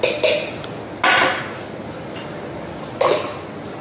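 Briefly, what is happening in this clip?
A handful of sharp clinks and knocks as glass and plastic containers are handled and set down on a glass tabletop.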